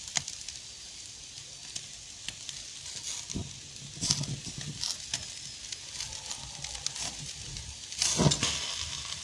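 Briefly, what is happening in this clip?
Meat skewers sizzling in a wire grill basket over hot embers: a steady hiss broken by irregular sharp pops and crackles.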